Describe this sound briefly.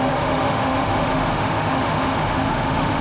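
Cummins M11 10.8-litre inline-six turbo diesel in a mixer truck idling steadily.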